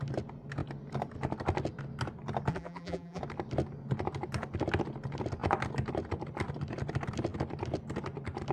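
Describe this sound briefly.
Fast, continuous typing on a stock (unmodified) Niz Plum Micro84 keyboard with electro-capacitive switches: a dense run of key presses with no real pauses.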